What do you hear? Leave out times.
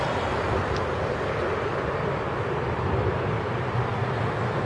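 City road traffic: cars driving along a busy street, a steady, even noise without distinct events.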